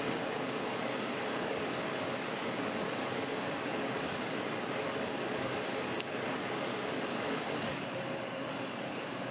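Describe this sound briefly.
Hypertherm high-definition plasma torch cutting a hole in a metal dome with a steady high hiss.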